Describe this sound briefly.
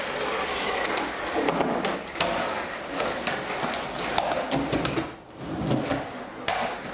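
Skateboard wheels rolling on a concrete garage floor, with repeated sharp clacks and knocks of the board hitting the ground.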